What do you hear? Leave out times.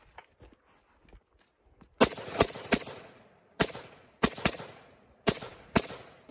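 WBP Jack 7.62×39 AK-pattern rifle fired semi-automatically: two single shots.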